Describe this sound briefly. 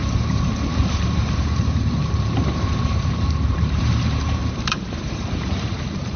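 Wind buffeting the microphone over choppy water.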